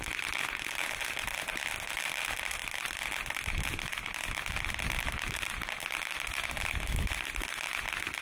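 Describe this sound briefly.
Lesli Roughneck ground fountain firework burning.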